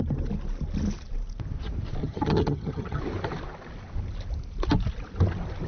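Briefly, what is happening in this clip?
Wind rumbling on the microphone as a canoe moves across choppy lake water, with irregular splashes of water against the hull.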